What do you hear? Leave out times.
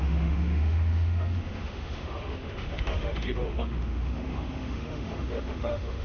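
A moving bus heard from inside the cabin: a heavy low rumble of engine and road noise that swells and eases.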